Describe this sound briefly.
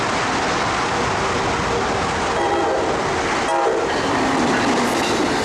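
Amtrak passenger train passing through the station at speed, sounding its horn as the Amfleet cars rush by with a rumble and wheel clatter.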